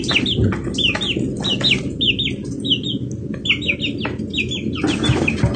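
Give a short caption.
Young chickens peeping in quick runs of short, high, falling notes, with scattered sharp pecking taps on the concrete floor.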